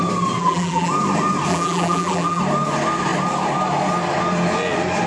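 Emergency-vehicle siren: a long wail that falls away about a second in, then switches to a fast yelp, about three sweeps a second, which dies out near the end. A steady low hum runs underneath.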